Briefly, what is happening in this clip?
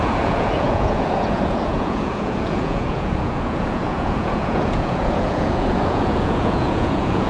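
Street traffic noise.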